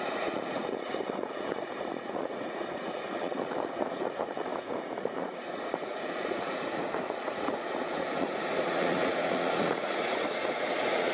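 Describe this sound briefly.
Challenger MT765B tracked tractor's CAT C9 ACERT 8.8-litre turbocharged six-cylinder engine running steadily under ploughing load at about 1650–1700 rpm, growing louder as the tractor comes closer.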